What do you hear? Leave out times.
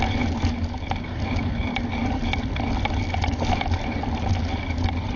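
Mountain bike rolling fast over a dirt singletrack: steady tyre noise on the packed earth, with the chain and frame rattling in frequent sharp clicks over bumps.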